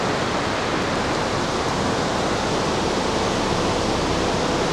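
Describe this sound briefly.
Steady rushing of water from a nearby creek and falls.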